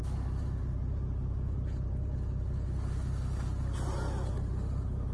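Boat engine idling steadily with a low hum, as orcas surface alongside. A brief whoosh comes near the start, and about four seconds in an orca's tail fluke splashes at the surface.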